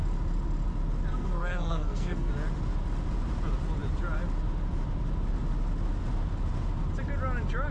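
Steady low engine and road rumble inside the cab of a 1984 Dodge D150 pickup cruising at highway speed.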